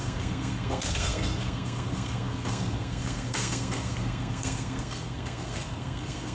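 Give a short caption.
A greenhouse door and a carried plastic bucket: a few knocks and clunks.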